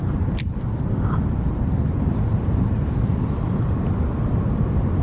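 Low, uneven rumble of wind buffeting the camera microphone, with one sharp click about half a second in.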